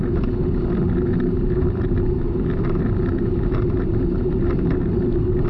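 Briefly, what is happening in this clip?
Steady rumble of a bicycle ride with a constant hum underneath, unbroken and even in level.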